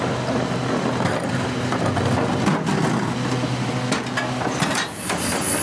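Rear-loader garbage truck (Crane Carrier chassis, Heil 5000 body) engine running steadily, with several sharp knocks and clanks as a wheeled trash cart is rolled up and tipped into the hopper; the loudest knock comes about two and a half seconds in.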